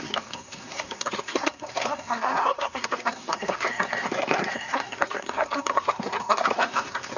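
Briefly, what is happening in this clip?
A flock of young chickens pecking grain from a metal feed pan: rapid, overlapping clicks of beaks on the pan and feed, with clucking.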